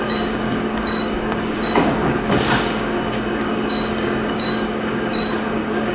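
Office copier's touch panel giving short high beeps as a finger taps through its menus, six in all, over a low steady hum.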